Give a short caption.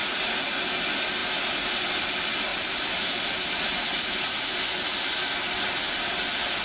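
A few scattered knocks and clunks.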